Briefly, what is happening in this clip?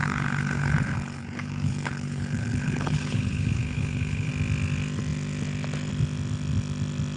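Small battery-powered O2 Cool handheld fan running with a steady motor hum and whir.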